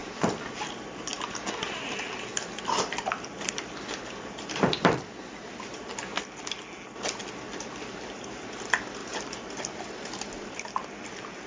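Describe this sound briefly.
A large dog licking and smacking at peanut butter on a plastic spoon: irregular wet tongue and lip smacks.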